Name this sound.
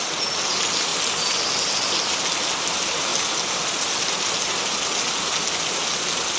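rain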